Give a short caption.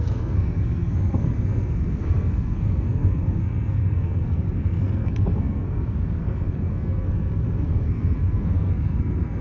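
Road noise heard inside a moving car's cabin: a steady low rumble of tyres on the highway and the engine running.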